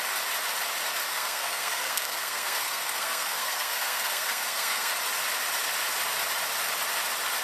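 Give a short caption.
Heavy summer rain falling steadily, a dense, even hiss of drops.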